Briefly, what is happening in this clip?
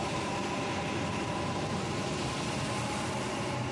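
ICE 3 (class 403) high-speed electric multiple unit pulling out of the station and gathering speed.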